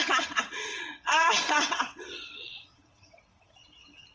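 A woman laughing and giving wordless vocal exclamations for about three seconds. Then faint small sounds as she drinks from a plastic water bottle, with a thin high tone near the end.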